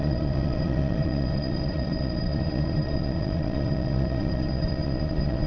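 Helicopter in flight heard from inside the cabin: a loud, steady engine and rotor noise with a high whine running through it.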